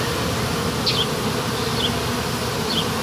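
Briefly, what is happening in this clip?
Honey bees from a colony disturbed by a hive cutout, buzzing in a steady, dense hum.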